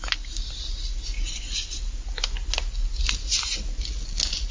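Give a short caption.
Alcohol prep pad sachet being handled and torn open: crinkling packet and a run of small sharp clicks and rustles.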